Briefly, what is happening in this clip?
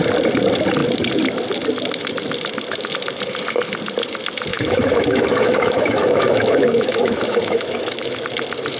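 Scuba diver's exhaled bubbles rushing past an underwater camera housing.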